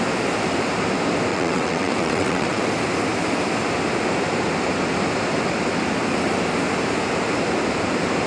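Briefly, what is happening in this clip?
Steady, unchanging rushing of air, the noise of the fire lab's calorimeter exhaust hood running.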